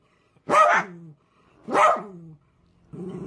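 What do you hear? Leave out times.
Umbrella cockatoo imitating a dog.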